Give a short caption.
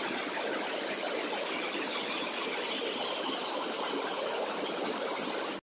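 Waterfall pouring over rock ledges: a steady rush of falling water.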